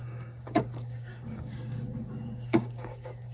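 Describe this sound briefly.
Husqvarna Viking 1100 computerised sewing machine switched on, its stitch-selector buttons pressed one after another.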